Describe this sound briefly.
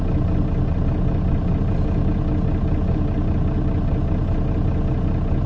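A bus engine idling steadily, heard from inside the cabin.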